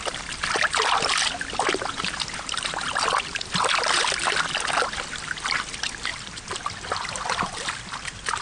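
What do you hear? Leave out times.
Large knife scraping the skin of a raw duck piece in runs of quick repeated strokes with short pauses, along with rubbing and light splashing as the meat is washed in pond water.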